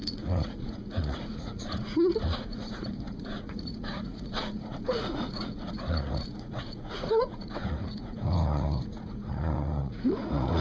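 Dog playing tug with a rope toy, growling and giving short rising whines. The two loudest whines come about two and seven seconds in, and a longer low growl comes near the end.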